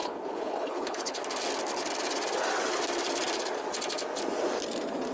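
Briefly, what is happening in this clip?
A few small metal clicks and scrapes as grille bolts are started by hand into their bushings, over a steady background hiss.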